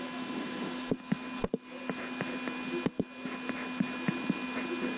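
Irregular sharp clicks of a computer mouse and keyboard, several in quick pairs, over a steady low hum and hiss.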